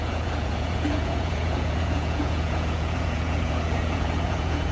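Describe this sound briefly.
Diesel engine of a Sri Lanka Railways Class S9 diesel multiple-unit power car idling, a steady low hum.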